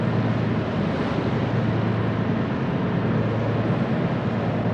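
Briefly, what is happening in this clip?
Steady drone of an offshore supply ship's engines, with a constant rush of wind and sea over the deck.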